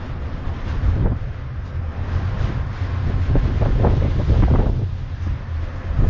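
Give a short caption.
Gondola cabin travelling along its haul rope.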